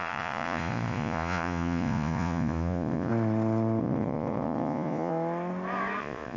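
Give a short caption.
Several rally cars, Ford Escort Mk2s among them, driven flat out one after another. The engines rev high and drop sharply again and again through the gear changes.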